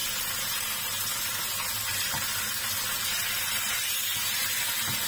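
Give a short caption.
Salmon belly pieces sizzling as they fry in butter and their own fat in a frying pan.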